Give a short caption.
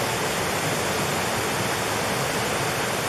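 Jungle waterfall and river cascade rushing over rocks, a steady, unbroken rush of water.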